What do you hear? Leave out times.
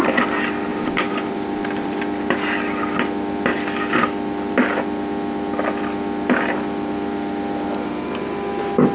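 Spatula scraping thick cake batter out of a plastic mixing bowl onto a paper-lined baking tray: soft scrapes and a few sharp knocks of the spatula against the bowl, over a steady hum.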